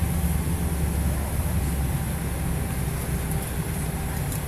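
Boeing 777-300 cabin noise while taxiing: a steady low engine rumble with a high hiss over it.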